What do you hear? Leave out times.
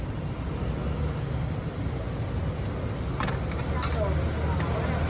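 Street background noise: a steady low traffic rumble.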